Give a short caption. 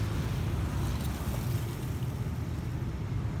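Light street traffic at a road junction: a steady low rumble.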